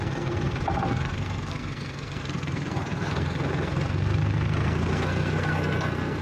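Fendt Farmer 309 C tractor's diesel engine running steadily while the tractor turns with its cultivator lifted, getting louder about halfway through. A couple of sharp clanks about a second in, and a lighter one near the end.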